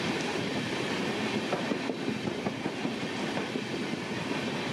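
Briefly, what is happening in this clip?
Express train hauled by a WAP-7 electric locomotive running past at speed: continuous rumble and clatter of steel wheels on the rails.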